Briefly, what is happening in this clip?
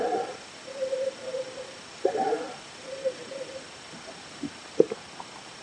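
Nosing a red wine: several slow sniffs into the bowl of a wine glass, each carrying a hollow, steady hum.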